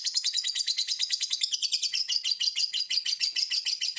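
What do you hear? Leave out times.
Fischer's lovebird calling.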